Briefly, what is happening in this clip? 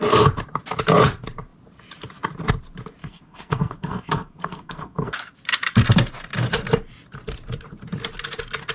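Irwin parallel bar clamps being set and tightened on a glue-up: scattered clicks and knocks of the clamp jaws and bars, with short stretches of scraping.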